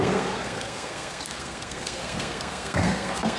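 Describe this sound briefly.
Irregular sharp knocks and slaps of a knife and wet mahi mahi fillets against a cutting board, several in a row, over a steady background hum.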